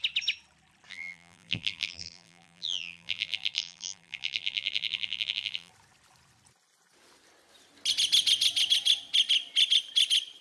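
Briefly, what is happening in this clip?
Songbirds singing.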